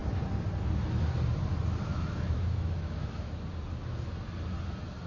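Steady outdoor street noise, a broad rush over a low rumble, slowly fading.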